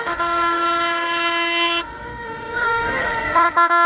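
Horns blown in long held blasts, more than one sounding at once at different pitches. A new blast cuts in about half a second in and stops about two seconds in, and another starts near the end, with a wavering higher tone in between.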